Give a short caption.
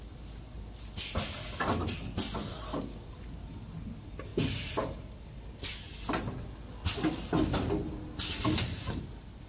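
Clear plastic bags rustling and crinkling in repeated bursts as stacks of kitchen towel rolls are bagged at a packing machine. A steady low machine hum runs underneath.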